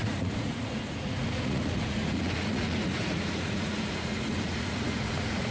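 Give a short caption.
Motor vehicle engine running steadily with road noise while driving.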